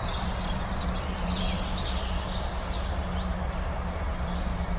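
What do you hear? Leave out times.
Small birds chirping and singing, many short high calls and trills, over a low steady rumble.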